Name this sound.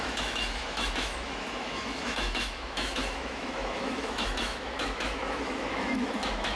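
freight train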